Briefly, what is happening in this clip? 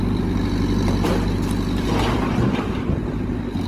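Backhoe loader's diesel engine running steadily as its arm works on a fallen tree, with a few sharp knocks.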